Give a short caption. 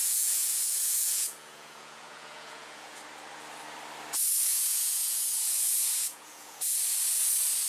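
Handheld air spray gun spraying 2K high-build primer in three trigger pulls, a loud rush of air and atomised primer that starts and stops sharply each time. A quieter steady hum fills the gaps between pulls.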